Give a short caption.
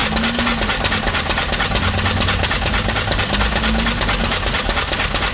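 1942 Lister CS single-cylinder diesel stationary engine running steadily with an even, rapid beat while it drives a K'Nex ball machine.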